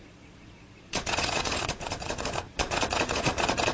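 Two loud bursts of dense, rapid crackling noise, the first starting about a second in and lasting about a second and a half, the second following a brief break and stopping near the end.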